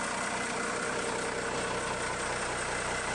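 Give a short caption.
The Cummins 6CTA8.3 turbo-diesel of a 1990 M931A2 military semi tractor idling steadily.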